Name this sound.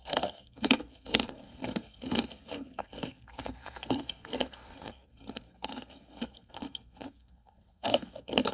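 chewing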